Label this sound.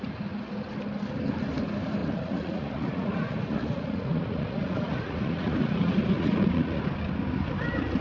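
engine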